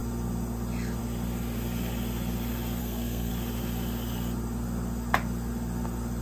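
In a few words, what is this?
ice cream machine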